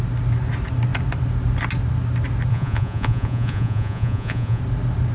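Scattered small clicks and taps from a bolt being turned by hand through an Asahi plastic windshield into a rubber well nut, the sharpest about one and a half seconds in, over a steady low hum.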